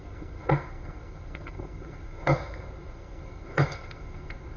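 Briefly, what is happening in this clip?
An axe chopping into the side of a log as it is hewn into a beam.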